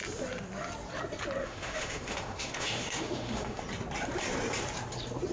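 Pigeons cooing in a loft, with a few short clicks scattered through.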